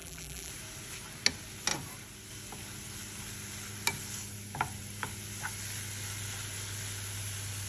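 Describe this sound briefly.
Ground meat sizzling in a nonstick skillet as it is stirred and broken up, with scrapes and sharp taps of the spatula against the pan.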